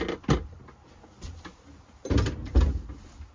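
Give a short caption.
Wooden knocks and thumps of the boat's companionway stairs being handled and set down.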